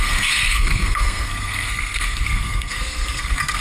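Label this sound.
wind noise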